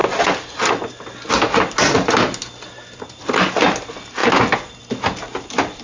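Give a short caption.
Plastic radiator fan shroud being worked down into an engine bay: irregular knocks, clacks and scraping as it rubs against the radiator, hoses and wiring.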